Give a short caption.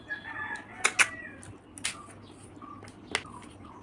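Cooked river snails being sucked from their shells: about ten short, sharp slurps spread irregularly.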